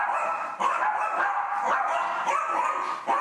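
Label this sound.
dog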